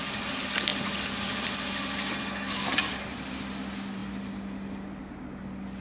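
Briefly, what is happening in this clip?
Diesel engine of a 1979 International-Dresser TD8G crawler dozer running steadily under load, its pitch and level shifting as it works.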